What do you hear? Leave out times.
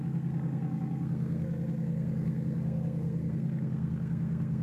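2013 Ford F-150's Coyote 5.0 V8 idling steadily through a true dual exhaust, heard from outside the truck.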